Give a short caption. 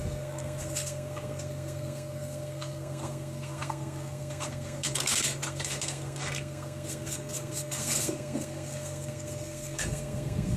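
Small plastic clicks and rustles from handling a smartphone's display module and parts on a work mat.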